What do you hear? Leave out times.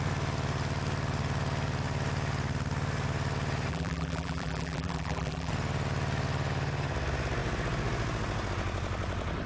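Ursus C-335 tractor's two-cylinder diesel engine pulling a disc harrow.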